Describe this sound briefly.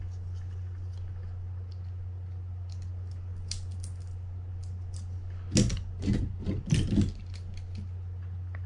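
Small clicks and scrapes of a utility-knife blade prying at the metal body of a spinning reel.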